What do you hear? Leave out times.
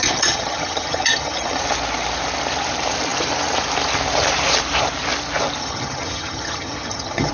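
Watery turmeric, onion and ginger-garlic masala bubbling and sizzling steadily in a wok as it is cooked down.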